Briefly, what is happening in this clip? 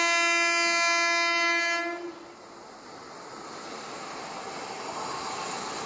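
A passenger train passing at speed, its wheels clicking over the rail joints.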